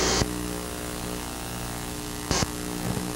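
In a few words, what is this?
tape hum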